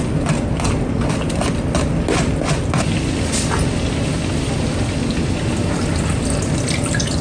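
Minced garlic scraped off a plate into hot melted butter in a skillet, with scattered crackles and pops and a louder cluster of clicks about two seconds in. Near the end liquid is poured into the pan from a glass measuring cup, with a few light ticks and drips.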